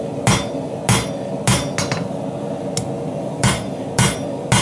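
Hand hammer striking a red-hot Damascus steel billet on an anvil, forging the integral bolster of a chef's knife. Three heavy blows come about half a second apart, then a short gap with two lighter taps, then three more heavy blows in the same rhythm.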